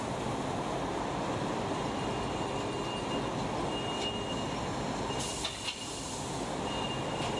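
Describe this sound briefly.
Industrial plastics-processing machinery running steadily.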